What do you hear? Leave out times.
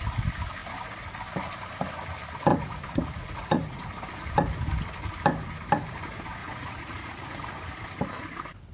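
Meat cleaver chopping raw chicken feet on a wooden chopping block: about a dozen sharp chops at uneven spacing, some in quick pairs, over a steady hiss.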